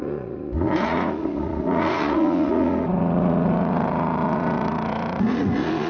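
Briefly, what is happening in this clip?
Ford Mustang engine revving through its exhaust.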